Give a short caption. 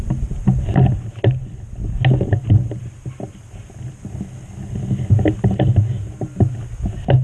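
Footsteps on snowy, icy ground, with irregular knocks and rubbing from the carried camera and a low rumble of handling noise.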